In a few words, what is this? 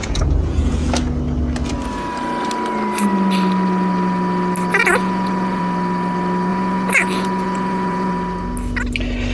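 car engine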